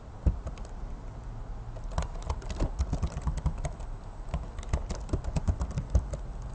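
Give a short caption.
Typing on a computer keyboard: a steady run of quick key clicks with brief pauses between words.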